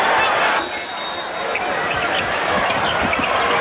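Arena crowd noise at a college basketball game, with a basketball bouncing on the hardwood court and short low thuds through the rest. The crowd's din drops sharply about a second in.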